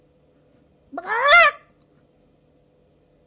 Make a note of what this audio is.
Imitation of chicken squawk, cluck, scream sound made by my face.